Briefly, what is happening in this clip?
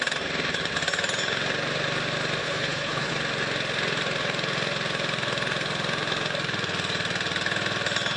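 Scooter's small single-cylinder engine.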